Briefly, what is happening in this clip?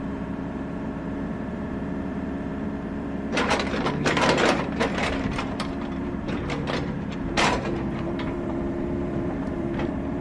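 Komatsu PC40MR-2 compact excavator's diesel engine running steadily while the boom and arm are worked, with several short bursts of mechanical clatter.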